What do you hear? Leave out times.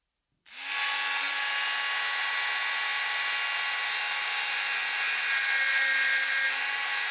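Cordless screwdriver running steadily, spinning a small bit inside the cloverleaf opening of a square steel die insert to clean it. It whines at several steady pitches.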